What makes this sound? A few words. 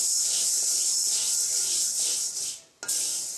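stirring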